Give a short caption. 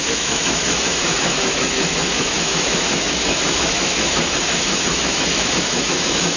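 Steam-hauled heritage train running, heard from an open carriage window.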